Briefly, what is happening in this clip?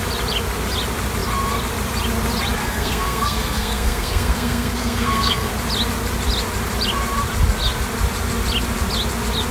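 A mass of honeybees buzzing steadily around an open hive.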